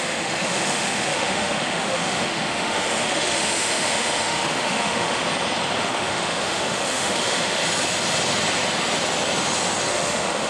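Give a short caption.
Airbus H145 air-rescue helicopter running on the ground with its rotor turning.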